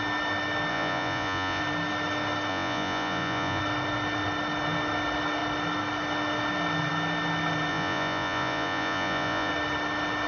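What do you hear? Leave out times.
CNC router spindle running at a steady high-pitched whine as its bit engraves a line drawing into a wooden board. Underneath are lower motor tones that keep changing pitch as the cutting head moves from stroke to stroke.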